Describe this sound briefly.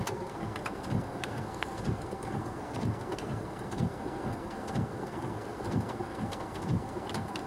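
Rain hitting a moving car in a thunderstorm, heard from inside the cabin over steady road noise, with frequent low thuds.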